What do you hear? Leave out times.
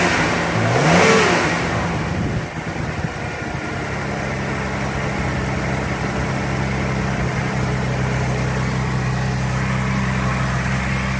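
Holden Captiva 3.2-litre Alloytec V6 starting up and idling.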